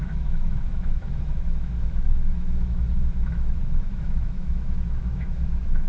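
4x4 driving slowly along a dirt track: a low, steady engine and tyre rumble, with a few faint light clicks.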